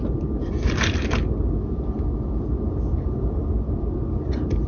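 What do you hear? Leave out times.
Costume jewelry being handled and sifted in a pile.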